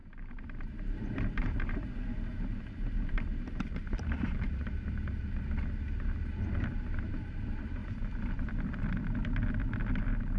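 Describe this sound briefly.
Car cabin noise while driving on a wet road: steady low engine and tyre rumble with rattling and clicking from inside the car.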